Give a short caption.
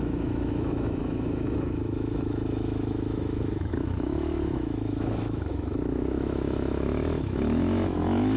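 Single-cylinder off-road engine running steadily.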